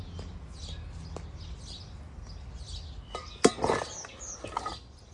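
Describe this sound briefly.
Water sloshing and pouring in a basin as raw kidneys are washed by hand.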